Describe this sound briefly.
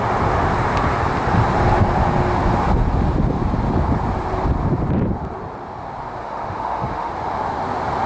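Unlimited hydroplane's Lycoming T55 gas-turbine engine running at speed, a steady howl whose pitch drifts a little as the boat passes.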